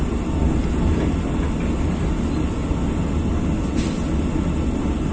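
Steady low rumble of a train carriage in motion, heard from inside, with one short click about three and a half seconds in.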